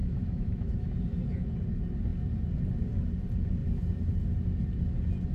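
Steady low rumble heard inside an Airbus A330's cabin while it taxis, from its Rolls-Royce Trent 700 engines at low thrust and the wheels rolling on the taxiway.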